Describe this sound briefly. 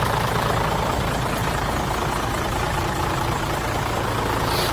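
Hino J08C inline-six diesel engine of a 1998 Hino Ranger dump truck idling steadily.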